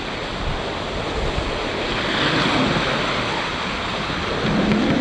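Water rushing along the hull of a sailing yacht under way, with wind on the microphone; the rush swells into a louder hiss of wash about two seconds in.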